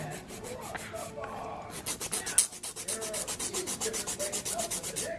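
Nail file filing fingernails in quick back-and-forth strokes, several a second, growing louder and more regular about two seconds in.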